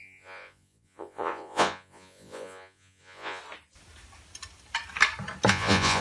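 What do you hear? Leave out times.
Scraping and brushing rust and grit off the corroded brass burner of an old kerosene lamp on a wooden workbench, irregular rubbing with clicks over a low mains hum.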